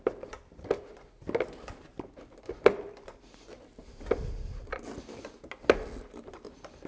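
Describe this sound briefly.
Hollow vinyl pergola purlins being nudged back one after another by hand.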